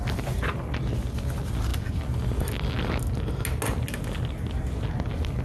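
Scattered light clicks and clinks of small objects being handled on a desk, the sharpest about three seconds in, over a low steady hum.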